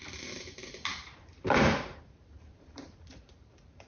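Handling noises as a boxed toy is pressed into a basket of shredded paper filler. A soft rustle runs for about the first second, a short, louder rustle comes a little under two seconds in, and a faint click follows near three seconds.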